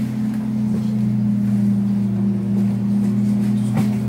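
Steady low drone made of two held low tones, with a single faint click about four seconds in.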